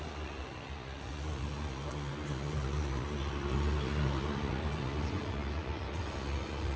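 A motor vehicle's engine running, a steady low rumble with a fainter wash of noise above it.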